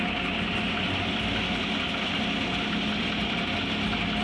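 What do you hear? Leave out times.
Tractor-driven wheat thresher running steadily at work. Its spinning drum and pulleys make a continuous loud drone with a hiss on top.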